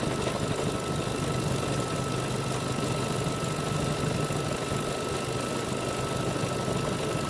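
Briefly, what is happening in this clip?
Embroidery machine sewing a satin-stitch edge, a steady fast rattle of the needle.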